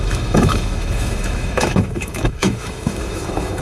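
Car door being unlatched and pushed open from inside: a few mechanical clicks and clunks, the two loudest a little over half a second apart about two seconds in.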